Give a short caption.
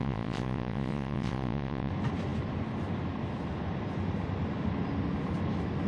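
Cabin sound on board a 2011 NABI 40-SFW transit bus: its Cummins ISL9 diesel engine and ZF Ecolife automatic transmission running, with occasional short clicks.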